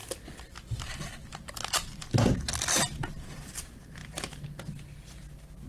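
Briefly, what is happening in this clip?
A trading-card pack wrapper torn open and crinkled by hand.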